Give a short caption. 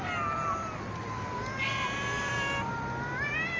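Domestic cats meowing.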